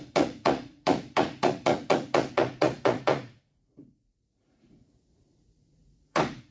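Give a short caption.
Body hammer striking a car's sheet-metal panel against a dolly held behind it, working out a dent to bring back the panel's contour. A few light taps.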